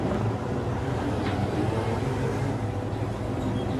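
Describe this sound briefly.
Motorcycle engine running steadily at an even speed, a constant low hum with wind and road noise over it.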